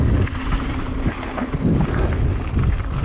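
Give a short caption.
Wind buffeting the microphone of a camera worn by a downhill mountain biker, over the tyres rolling on dirt and gravel and the bike rattling over bumps.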